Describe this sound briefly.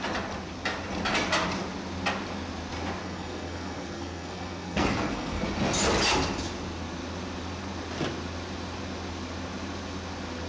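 Hyundai Robex 290LC-9 excavator loading demolition rubble into a steel dump-truck bed over a steady diesel engine hum. Broken concrete and brick crash and rattle into the bed in several loud bouts.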